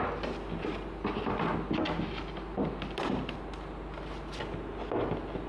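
Wooden drawer panels knocking and clattering on a wooden workbench as they are handled and stood together into a drawer box: a string of sharp knocks, the loudest about two and a half seconds in and about four and a half seconds in.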